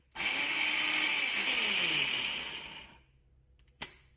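Kenwood food processor's glass mini chopper attachment running, pureeing blanched spinach leaves into a paste; the motor starts about a third of a second in and winds down to a stop after about three seconds. A single sharp click follows about four seconds in.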